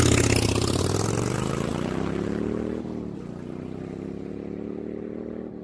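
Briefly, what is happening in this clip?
Motorcycle engine revving, its pitch rising and falling several times.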